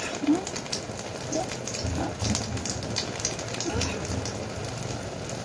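Egg and stuffed eggplant slices frying in oil in a metal wok: a steady sizzle with scattered crackles and pops.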